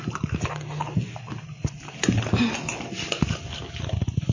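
A dachshund crunching a hard baked bone-shaped dog biscuit: a run of short crisp cracks and crunches, coming thickest in the second half.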